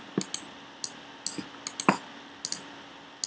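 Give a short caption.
Computer mouse buttons and keyboard keys clicking at an irregular pace, sometimes in quick pairs.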